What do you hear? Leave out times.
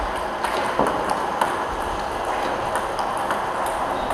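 Table tennis balls clicking in a quick, irregular patter: a Tibhar Robo Pro Junior ball robot feeding balls that bounce on the table and are struck back with a bat.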